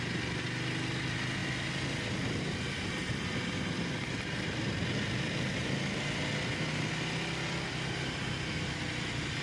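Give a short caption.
Buell motorcycle engine running under way, its pitch rising and falling as the throttle changes, over a steady rush of wind and road noise.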